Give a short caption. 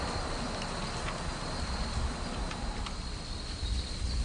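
An insect trilling steadily at one high pitch, over a low, uneven rumble, with a few faint sharp ticks.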